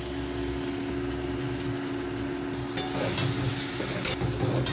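Spiced potato wedges frying in oil in a metal kadai over a raised gas flame: a steady sizzle over a low steady hum. From about three seconds in come several sharp scrapes and knocks of a spatula stirring them against the pan.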